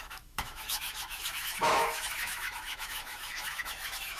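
Irregular scratchy rubbing strokes across a tablet's touchscreen, with one louder stroke about two seconds in.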